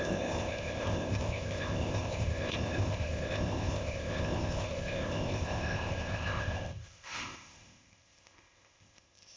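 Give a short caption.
Stone hand quern turned by its wooden handle, grinding grain into flour: a steady grating rumble of stone on stone.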